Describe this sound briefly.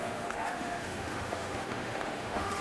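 Game sound from a football stadium: a steady haze of background noise with faint, indistinct voices calling out.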